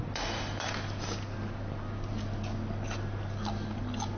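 A ceramic plate set down on a wooden table, with a fork clinking against it: two sharp clinks in the first second, then scattered lighter cutlery clicks.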